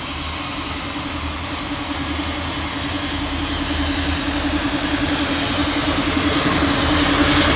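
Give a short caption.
Sentinel steam locomotive No 7492, a geared vertical-boiler shunter, working towards the listener with a train: its rapid exhaust beats run together into a steady chatter that grows louder.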